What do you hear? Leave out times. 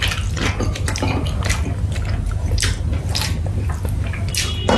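Close-miked mukbang eating sounds: wet chewing, lip smacking and the squelch of rice and gravy mixed by hand, heard as irregular wet clicks over a steady low hum.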